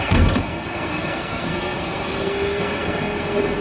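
City street traffic noise with one loud, sudden thump about a third of a second in, followed by a weaker knock, and a faint steady hum in the second half.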